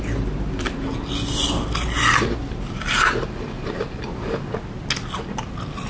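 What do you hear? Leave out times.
A person biting and chewing a crisp raw apple slice close to the microphone, with scattered crunches and mouth clicks.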